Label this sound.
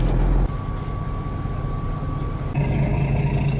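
boat engine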